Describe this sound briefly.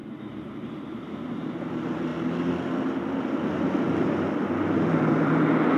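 A car driving along a street.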